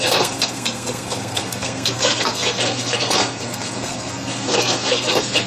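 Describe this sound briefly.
Metal wok spatula and ladle scraping and clanking against a wok as fried rice is stir-fried and tossed, in quick runs of strokes with short pauses, over the steady hiss of a gas wok burner.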